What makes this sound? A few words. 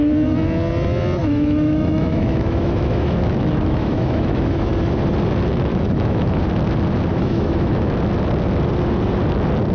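motorcycle engine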